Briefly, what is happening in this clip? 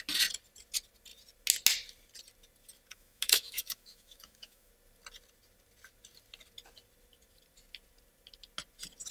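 Laser-cut plywood parts of a wooden model kit clicking and knocking against each other as they are handled and pressed together at the joints.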